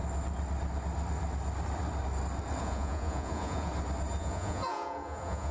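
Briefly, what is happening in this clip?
Two EMD SD40-2 diesel locomotives passing close by, the heavy low rumble of their two-stroke engines throbbing steadily.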